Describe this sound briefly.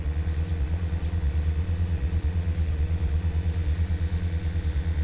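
Heavy diesel engine of the concrete pumping and delivery trucks running steadily, a low drone with a fast even pulse.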